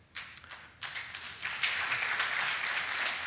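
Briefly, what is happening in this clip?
Audience applause.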